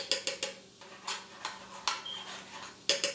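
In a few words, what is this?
fork and pan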